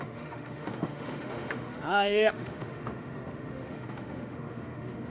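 A man's voice calls out a short drawn-out word twice, about two seconds in and again at the end. Under it is steady wind and sea noise with a faint low hum.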